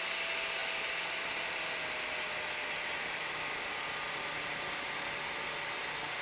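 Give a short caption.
Angle grinder running steadily with its disc grinding the cut steel ends of a pickup's frame rails smooth, a constant motor whine under the hiss of the grinding.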